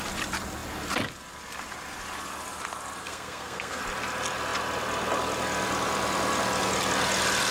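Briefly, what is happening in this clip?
A Porsche Panamera Turbo's 4.8-litre twin-turbo V8 idling with a steady hum.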